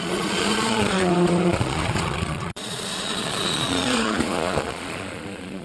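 Hill-climb race car engines at full throttle climbing past, loud and high-revving. The engine note drops sharply about a second in. The sound cuts off abruptly just under three seconds in, and another pass follows with the engine note falling again near the end.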